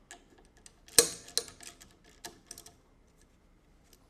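Hand tool tightening steel bolts to lock a soft platen onto a belt grinder's platen backer: a handful of short, sharp metallic clicks at uneven intervals, the loudest a little over a second in.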